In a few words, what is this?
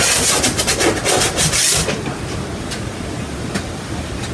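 paintbrush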